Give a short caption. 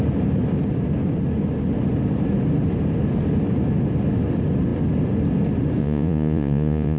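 Airliner cabin noise in flight: the steady, loud low rumble of engines and rushing air heard from inside the cabin.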